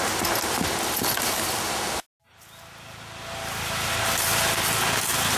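A few footsteps thudding on grassy ground as someone runs. Just over one and a half seconds in, the sound cuts off dead at an edit. About a second later, outdoor background noise with a steady low hum fades back in and slowly grows louder.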